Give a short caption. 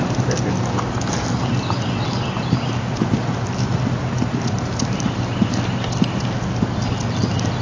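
A horse's hoofbeats at a trot on sand arena footing, a run of light irregular clicks that grow fainter as the horse moves away.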